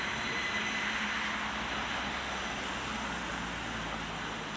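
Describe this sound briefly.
A CAF Urbos tram of the Granada light rail passing close by: a steady rush of wheel and running noise with a low hum.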